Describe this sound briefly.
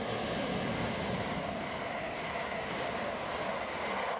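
Trains running past one after another, wheels clattering on the rails, each swelling and fading as it goes by.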